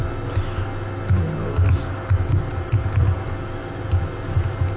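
Typing on a computer keyboard: a dozen or so irregular keystroke clicks with soft low thumps, over a faint steady hum.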